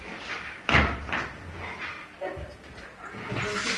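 A sharp thump about a second in, followed by a few short vocal sounds.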